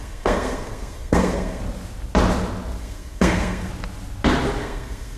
120807 Footsteps up stone stairs, slow, boots, echo, Aarhus
Slow, echoey footsteps on stone steps. Sony M10. 2012.
boots, footsteps, stairs, walking